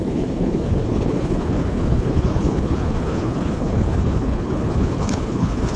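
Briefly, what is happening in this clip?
Steady wind rumbling on the microphone over the sound of ocean surf.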